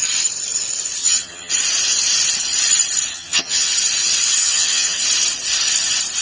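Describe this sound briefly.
Natural gas and oxygen torch flame hissing steadily against a steel tube retort cylinder, heating it to drive mercury off gold amalgam.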